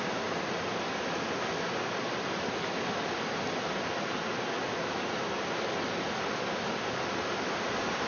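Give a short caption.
Water of a small waterfall and shallow rapids rushing over rock slabs.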